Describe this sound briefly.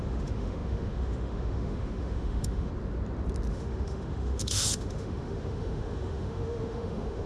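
Steady low rumble of outdoor background noise.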